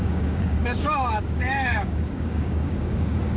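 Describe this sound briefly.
Truck engine droning steadily, heard from inside the cab while driving, with road and tyre noise. A wavering voice-like sound comes and goes over it a few times.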